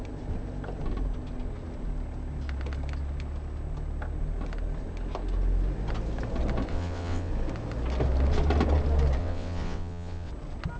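Stock Force Gurkha diesel 4x4 crawling downhill in low-range four-wheel drive at walking pace: a low engine rumble with many small clicks, knocks and rattles from the vehicle as it picks its way over the rutted dirt track. The rumble swells twice, about a quarter of the way in and again toward the end.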